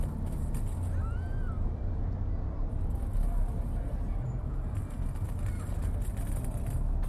Ignacio Zaragoza, Centro, León, Gto., Mexico - Plaza Expiatorio aún durante la pandemia de COVID-19.
Plaza Expiatorio during the COVID-19 pandemic still.
Now with more people because 41.43% of the country is fully vaccinated to this date.
You can hear the toy of a child playing nearby, people coming and going, cars passing, a traffic officer, among other things.
I made this recording on October 23rd, 2021, at 8:34 p.m.
I used a Tascam DR-05X with its built-in microphones.
Original Recording:
Type: Stereo
Plaza Expiatorio aún durante la pandemia de COVID-19.
Ahora ya con más gente debido a que el 41,43% del país está completamente vacunada a esta fecha.
Se escucha el juguete de un niño jugando en la cercanía, gente que va y viene, carros pasando, un oficial de tránsito, entre varias cosas más.
Esta grabación la hice el 23 de octubre de 2021 a las 20:34 horas.
Usé un Tascam DR-05X con sus micrófonos incorporados.